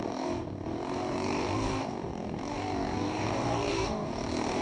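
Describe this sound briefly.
Pit bike's small single-cylinder engine running on a trail ride, its note rising and falling over and over as the throttle is opened and closed.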